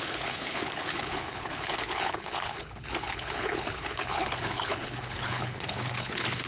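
Leafy crop plants rustling and crackling as they are handled and picked, with many irregular sharp snaps of leaves and stems.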